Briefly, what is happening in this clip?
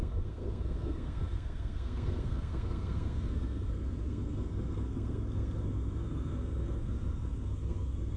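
Honda VFR1200's V4 engine running steadily at low road speed, a continuous low rumble.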